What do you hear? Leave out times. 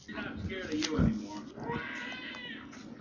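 Film soundtrack playing from a tablet: faint scattered clicks.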